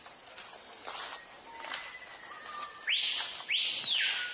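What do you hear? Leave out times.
Tropical rainforest ambience.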